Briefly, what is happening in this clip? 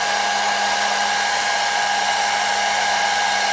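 Hair dryer running steadily: an even rush of blown air with a constant motor whine and a low hum underneath, unchanging throughout.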